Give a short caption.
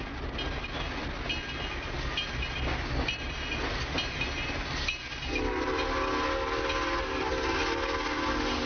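Steam locomotive's bell ringing at a steady pace.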